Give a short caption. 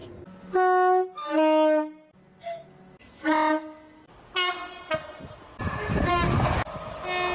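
A rapid string of British train warning horns, one after another: two-tone high and low notes, some short toots and some longer blasts, each cutting off sharply, with patches of passing-train rumble between some of them.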